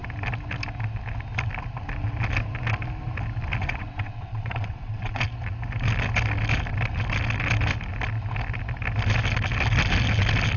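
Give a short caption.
Cabin sound of a Lancia Stratos driving on a gravel road: engine running with tyres crunching over gravel and frequent rattling knocks. The knocks come from the right rear shock absorber, whose cartridge has play in its case and strikes the case bottom on every bump.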